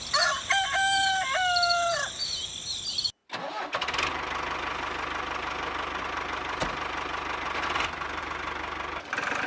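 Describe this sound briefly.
A motor running steadily for two long stretches.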